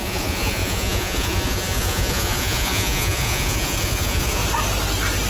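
High-pressure car wash wand spraying water in a steady hiss against a car's side and the wet concrete floor.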